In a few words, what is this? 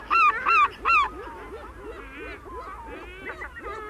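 goose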